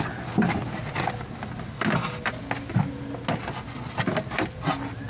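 Irregular light knocks, taps and rubbing from handling a clear braided vinyl water-softener brine line and its fittings, a dozen or so scattered clicks with no steady rhythm.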